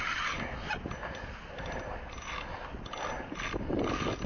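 Spinning fishing reel working under the load of a hooked fish, its gears and drag clicking and grinding as line is wound in.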